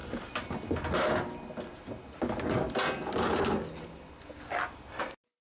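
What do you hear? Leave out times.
Hollow plastic fuel tank being set down on a generator's metal frame and shuffled into place by hand.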